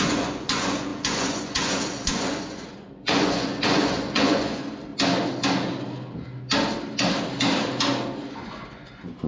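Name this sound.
hammer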